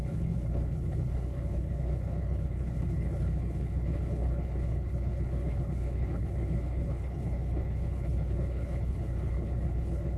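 2008 Honda Fit's four-cylinder engine idling steadily, heard from inside the cabin as an even low rumble; the owner thinks it still sounds like it is misfiring.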